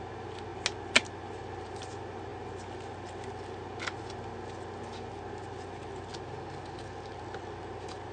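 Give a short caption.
Silicone mold being peeled and flexed off a cast resin skull by gloved hands.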